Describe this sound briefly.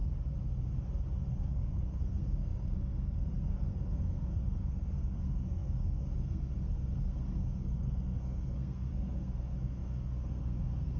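Steady low rumble of a car's engine and tyres on the road, heard from inside the cabin while driving.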